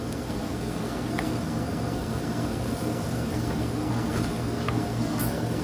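A steady low hum with a slight even pulsing to it, and a few faint soft taps.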